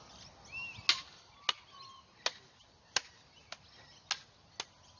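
Sharp clacks of a long wooden stick and an umbrella knocking together in sparring strikes, eight in all, irregularly spaced about half a second to a second apart; the first and last are the loudest.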